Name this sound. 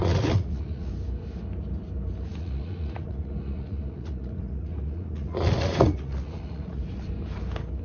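sewing machine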